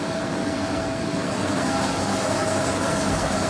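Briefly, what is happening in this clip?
Mori Seiki ZL-35 CNC lathe running with its chuck spinning: a steady machine hum under a rushing hiss.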